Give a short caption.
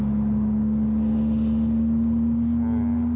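Volkswagen Golf GTI's turbocharged four-cylinder engine heard from inside the cabin, pulling steadily under load with a drone whose pitch rises slowly as the car gains speed.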